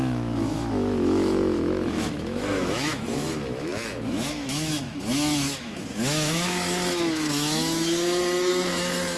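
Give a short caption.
Enduro dirt bike engine idling steadily.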